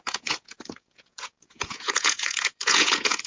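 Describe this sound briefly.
Foil wrappers of 2016 Donruss football card packs being torn open and crinkled by hand, one pack after another.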